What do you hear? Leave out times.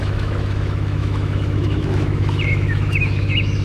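Boat engine running steadily with a low hum.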